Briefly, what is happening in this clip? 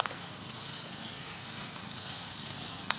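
A small engine running steadily outdoors, its pitch wavering and rising in places, with a few sharp clicks over it.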